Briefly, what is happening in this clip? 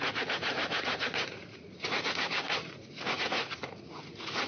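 A soaked sponge squeezed by hand in thick soap lather, giving wet squelching and fine crackling of foam.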